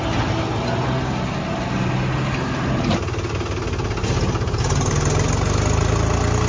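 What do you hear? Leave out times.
A truck engine running steadily.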